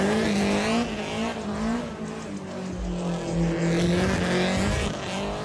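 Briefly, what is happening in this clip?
A car's engine revving up and down as the car drifts.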